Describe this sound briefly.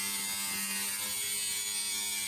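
Cordless angle grinder cutting a drain hole through a ribbed metal roof panel: a steady motor whine with the harsh hiss of the disc in the metal.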